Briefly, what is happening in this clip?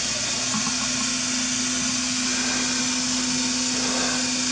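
Steady hiss with a low, even hum, unchanging throughout: indoor room tone from a running fan or appliance.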